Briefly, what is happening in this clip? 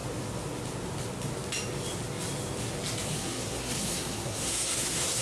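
Beef steak sizzling on a hot steel teppanyaki griddle, with clinks of a metal spatula and fork against the plate.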